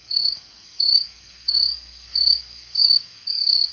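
Cricket chirping in a steady rhythm: short high-pitched chirps about one and a half times a second.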